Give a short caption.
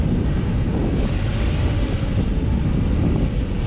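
Steady hum of a camera drone's motors and propellers, mixed with wind on the microphone.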